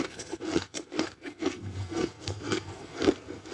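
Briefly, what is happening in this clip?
Close-miked crunching and chewing of mouthfuls of crushed ice, a dense run of sharp crunches throughout.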